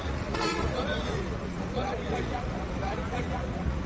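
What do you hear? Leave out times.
Busy roadside traffic: vehicle engines running steadily.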